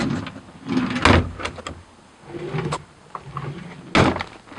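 Wooden cabinet drawers and a storage panel being pulled open and pushed shut, with wooden rattles and two sharp knocks, one a little over a second in and one near the end.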